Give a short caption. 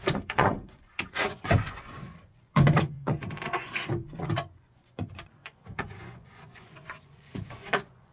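Knocks and clatter of wooden boards being handled and set down over the joists.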